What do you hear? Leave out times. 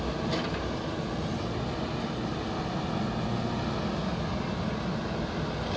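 JCB 3DX backhoe loader's diesel engine running steadily under load while the backhoe arm digs.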